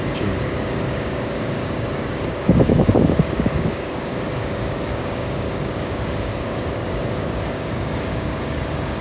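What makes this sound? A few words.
machine hum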